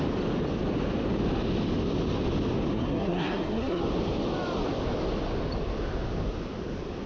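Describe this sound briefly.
Surf washing up on a sandy beach, with wind rumbling on the microphone.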